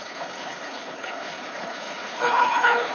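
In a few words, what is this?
locomotive horn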